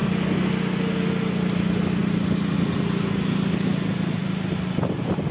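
A motor vehicle engine running steadily, a low, even hum over road noise.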